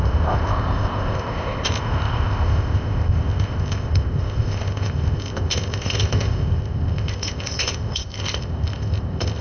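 Steel tire chain links clinking and rattling as a lever load binder is worked to pull the chain tight against a spring tensioner, with sharp metallic clicks that come thick and fast in the second half.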